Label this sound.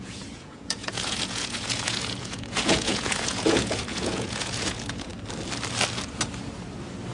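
crinkling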